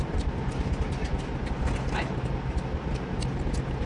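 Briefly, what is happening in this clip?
Shrimp shells being peeled by hand, with small scattered clicks and crackles and the sound of chewing. Under it runs a steady low hum.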